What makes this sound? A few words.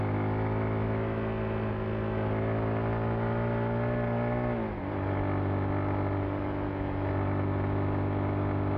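scooter engine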